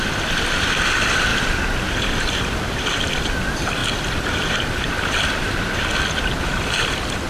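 Shallow sea water splashing and sloshing around someone wading out from the shore, with short splashes about every half second from about two seconds in, over a steady hiss of small waves and wind on the microphone.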